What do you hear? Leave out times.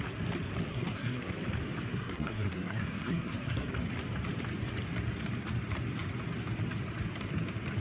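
Model diesel locomotive running on the layout's track: a steady low motor hum with fast, irregular clicking of wheels over the rails and rail joints.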